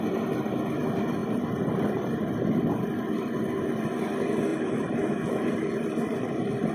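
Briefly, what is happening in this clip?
Steady road noise of wheels rolling fast over fresh asphalt, with wind on the microphone and a low, even hum.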